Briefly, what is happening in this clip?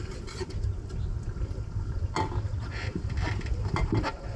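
Cooking utensils knocking and scraping against pots and dishes while food is stirred and handled.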